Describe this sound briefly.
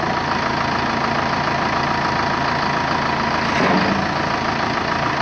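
2008 Massey Ferguson 5480 tractor's 4.9-litre four-cylinder diesel running steadily.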